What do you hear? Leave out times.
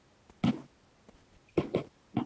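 About six short, soft taps on a tablet touchscreen, irregularly spaced, with near silence between them: keys being pressed on an on-screen graphing calculator.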